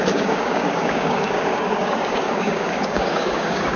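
Small creek flowing over rocks, a steady rush and trickle of running water.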